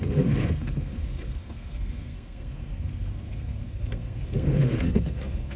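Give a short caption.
Inside a moving car in the rain: steady low road rumble and rain on the glass.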